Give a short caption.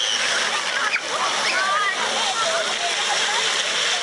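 Water jets of a splash-pad fountain spraying steadily, with children shouting and squealing as they play in the spray.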